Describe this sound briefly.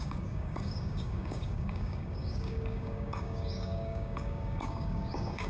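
Tennis ball struck by rackets and bouncing on the court during a rally.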